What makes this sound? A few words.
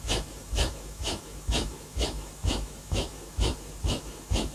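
breathing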